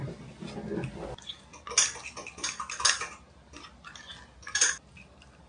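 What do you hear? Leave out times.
Pancake batter being stirred in a glass measuring cup: a utensil scraping and clicking against the glass, in irregular bursts.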